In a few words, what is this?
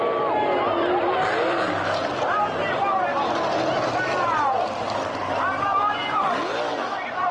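race car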